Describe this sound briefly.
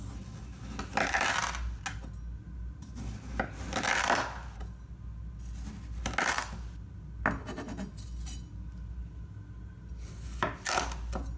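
Steel knife blade cutting down through packed kinetic sand: short crunchy slices, each ending as the blade meets the tabletop.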